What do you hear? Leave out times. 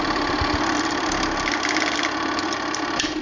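Film projector running.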